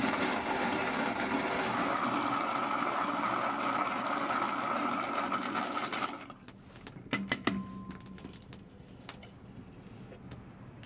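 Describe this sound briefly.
Hand-cranked box coffee mill with a brass hopper grinding salt.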